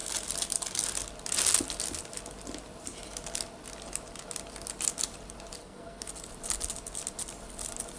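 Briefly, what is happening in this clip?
Clear plastic bags crinkling and rustling in the hands as they are opened to get at the figure's parts, with irregular crackles throughout.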